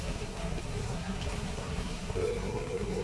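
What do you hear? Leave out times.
Scania truck's diesel engine and road noise heard inside the cab while driving, a steady low rumble.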